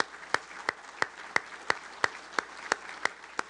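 Applause: one person clapping close to the microphone, sharp claps at about three a second, over softer applause from the crowd.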